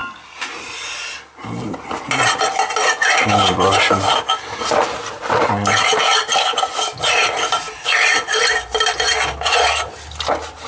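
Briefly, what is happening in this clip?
Stiff brush scrubbing the inside of a metal oil-tank filter bowl, a fast scratchy scraping of many quick strokes, in two long bouts with a short pause between.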